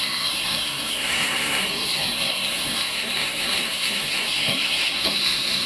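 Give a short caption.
Large sawmill band saw ripping a timber beam lengthwise.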